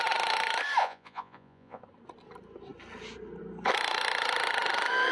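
Cordless 20 V impact wrench running in two bursts: about a second at the start, then nearly two seconds near the end. Each burst is a hammering rattle over a steady motor whine that falls away as the trigger is released. It is undoing the 16 mm nut on a shock absorber's top mount, and a few light clicks fall between the bursts.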